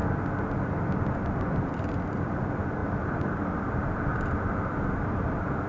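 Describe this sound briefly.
Ford Fiesta heard from inside the cabin while driving at speed: a steady engine drone mixed with road and tyre noise.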